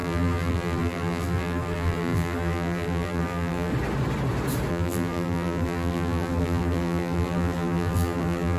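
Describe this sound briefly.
KAI diesel-electric locomotive's engine running loud and steady at close range as the locomotive moves slowly past.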